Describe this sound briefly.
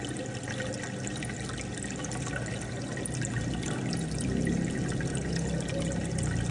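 Aquarium water bubbling and trickling steadily, with many small bubble ticks, from the tank's air bubbler and filter.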